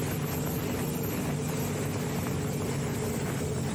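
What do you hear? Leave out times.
Motorcycle engine running at a steady cruising speed while riding, its engine note holding level under a constant rush of wind and road noise.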